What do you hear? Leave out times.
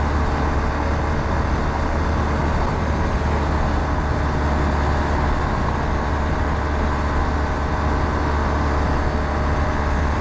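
Motorcycle running steadily while riding a dirt road, its engine hum mixed with wind and tyre-on-gravel noise.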